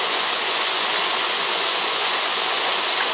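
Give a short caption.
Steady rush of two small waterfalls splashing into a shallow rocky pool, an even hiss of falling water.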